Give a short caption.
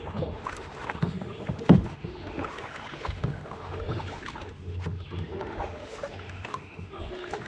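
Kayak paddling: a double-bladed paddle dipping and splashing in slow river water, with small irregular knocks and drips throughout.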